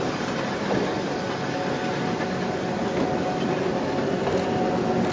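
Triple-headed EF63 electric locomotives rolling slowly past at close range: a steady electric hum of several pitched tones over wheel and running noise, with a few light clicks near the end.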